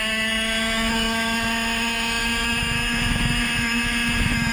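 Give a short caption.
Two-stroke racing kart engine at close range, held at high revs on the straights.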